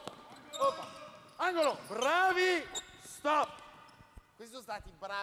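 Basketball drill on an indoor court: a ball bouncing a few times amid short, bending, high-pitched squeaks and calls from the players. The loudest of these comes about two seconds in.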